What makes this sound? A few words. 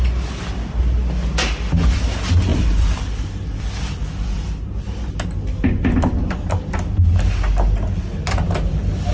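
elevator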